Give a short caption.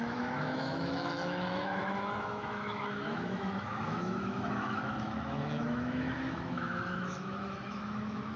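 Cars drifting: their engines revving hard, the pitch climbing and dropping over and over, with tyres squealing at several points.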